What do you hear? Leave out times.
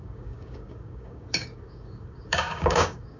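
Metal terrarium tools clinking: a few light clicks.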